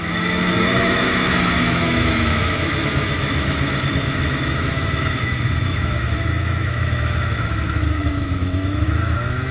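Snowmobile engine running steadily while riding over a snow trail, heard from on board; it cuts in abruptly just after the start, and its pitch sags and climbs again a couple of times.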